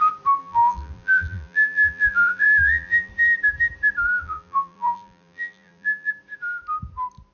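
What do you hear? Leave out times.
A short tune whistled in single clear notes, mostly falling in step-wise runs.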